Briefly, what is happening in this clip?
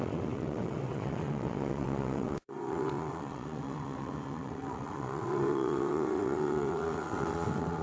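Yamaha R15 V3's 155 cc single-cylinder engine under way at a steady speed, over a rush of wind and road noise.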